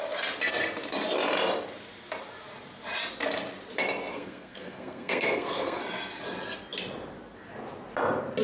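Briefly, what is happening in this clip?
A perforated metal skimmer scraping and clanking against a metal kadai (wok): irregular scrapes and knocks with short metallic ringing.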